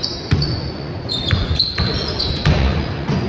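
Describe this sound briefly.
A basketball bouncing on a court floor with irregular knocks, while sneakers squeak in short, high chirps during play.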